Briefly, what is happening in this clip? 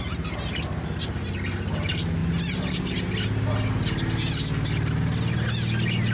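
A flock of zebra finches calling, with many short, high, nasal chirps overlapping throughout.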